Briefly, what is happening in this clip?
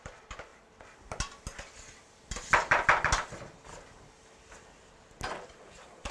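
Kitchen utensils knocking and scraping against a mixing bowl and a metal baking pan as thick cornbread batter is worked out of the bowl into the pan. There are scattered light knocks.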